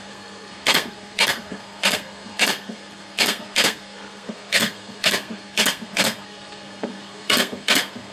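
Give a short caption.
Pipe clamps being adjusted and tightened on a glued pine frame.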